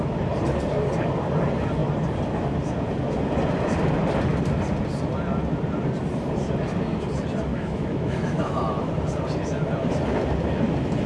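Passenger train running along at speed, heard from inside the carriage as a steady rumble and rail noise.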